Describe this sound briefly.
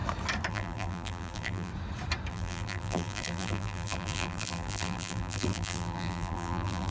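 Small metallic clicks and taps scattered throughout, as nuts are threaded by hand onto the studs of a Chevy Silverado rear door latch bracket. A low steady rumble runs underneath.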